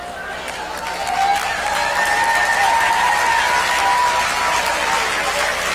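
A church congregation applauding and calling out, swelling over the first couple of seconds and then holding steady. A faint held note sounds through the middle.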